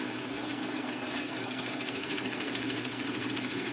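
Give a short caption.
Drill press running a 1-1/4-inch Forstner bit into quarter-inch oak, boring a shallow recess: a steady motor hum under a rasping cutting noise.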